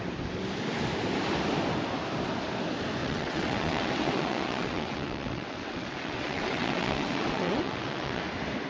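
Small waves breaking and washing up a sandy lake shore: a steady wash that swells and eases every few seconds.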